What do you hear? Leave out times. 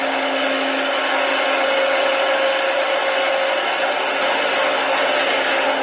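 25 mm APMT 1003 indexable end mill taking a light 0.5 mm finishing pass at slow feed across a steel block on a CNC mill. Steady, even cutting noise throughout, with a steady tone underneath.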